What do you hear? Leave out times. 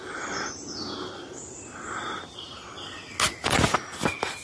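Woodland birds calling faintly over soft, evenly spaced footsteps on the leafy forest floor.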